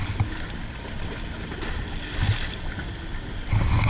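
Lake waves lapping and splashing against a concrete breakwater, with wind on the microphone, and a louder rush of water near the end.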